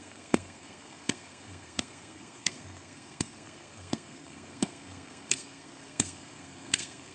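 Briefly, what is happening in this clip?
Steady hiss of rain.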